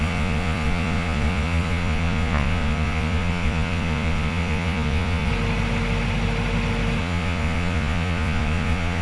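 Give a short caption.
Kubota DC105X combine harvester's diesel engine running steadily while it unloads rice grain through its auger into a truck: a constant drone with a steady whine over it.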